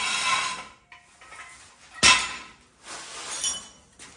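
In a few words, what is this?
floor jack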